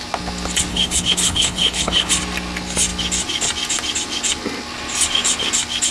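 Plastic pinewood derby wheel being turned in brisk, short strokes against the blade of a Pro Wheel Shaver XT2 hand-powered mini-lathe: rapid light scraping, several strokes a second, as the blade shaves the tread to true the wheel round. The strokes thin out briefly a little past the middle.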